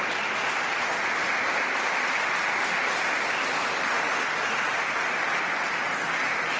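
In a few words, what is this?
applause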